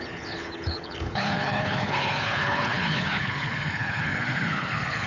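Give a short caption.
Radio-controlled aerobatic propeller plane flying overhead, its motor and propeller note rising and falling in pitch as it manoeuvres and passes by.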